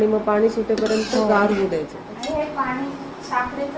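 A woman talking, with a metal ladle clinking and scraping against a large metal kadai of cooked chana dal.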